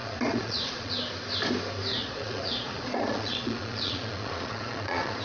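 Wooden stick knocking against an aluminium pot while neem leaves are pushed down into hot water, four sharp knocks a second or so apart. A small bird chirps repeatedly in the background, short high falling notes about twice a second.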